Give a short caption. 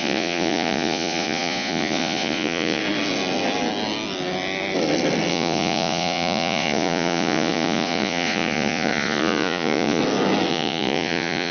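Several modified 125cc four-stroke underbone motorcycles racing, their engines revving up and down and overlapping without a break.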